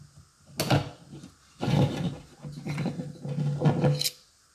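Handling of a small plastic pocket spirit level and a precision screwdriver on a wooden board: a sharp knock about half a second in, scraping and rubbing for a couple of seconds, then a sharp click near the end.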